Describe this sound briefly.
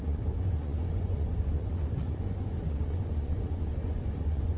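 Diesel-hauled commuter train heard from inside the passenger car while running: a steady low rumble of wheels and running gear on the track.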